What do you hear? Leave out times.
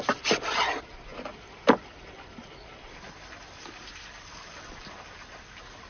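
Raw meat being butchered with a large knife on a wooden board: the blade slices and scrapes through flesh and sinew, with scattered light knocks of the blade and meat on the board.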